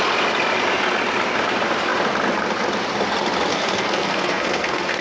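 Loud, steady exhaust of modified street machines rolling past at low speed, among them a pro-street Willys pickup and a supercharged V8 Corvette, with a fast, even pulsing running through it.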